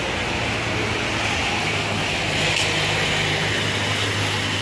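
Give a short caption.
Street traffic ambience.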